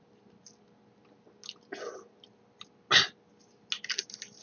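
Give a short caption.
Mouth sounds of a person tasting a swallow of gin.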